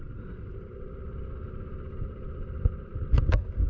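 A small boat's outboard motor runs steadily while the boat is under way. Wind rumbles on the microphone, and there are two sharp knocks a fraction of a second apart about three and a half seconds in.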